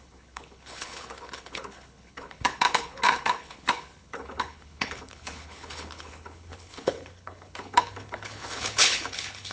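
Paper towel rustling and crinkling as it is rubbed over a greasy power steering rack, with scattered clicks and knocks from handling the rack. A low steady hum sets in about halfway through.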